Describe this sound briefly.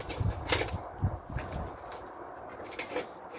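Clay roof tiles knocking and clacking against each other as they are handled and laid back in place: irregular sharp knocks in small clusters.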